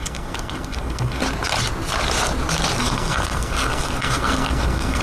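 Paper banknotes being handled and tucked into a cash envelope: soft, irregular rustling and crinkling of paper.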